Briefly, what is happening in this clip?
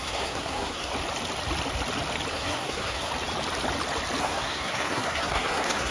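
Shallow water running fast along a narrow channel through grass, a steady rushing and burbling. It is runoff from neighbouring farmland and an overflowing aquifer.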